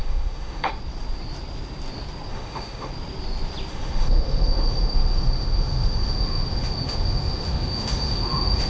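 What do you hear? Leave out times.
A steady, high-pitched insect chorus that holds one tone.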